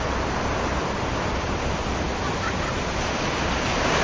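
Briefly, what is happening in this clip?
Sea surf washing steadily onto a beach.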